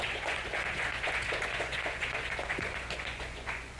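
Audience applauding after a talk: a short round of many irregular claps that fades out just before the end.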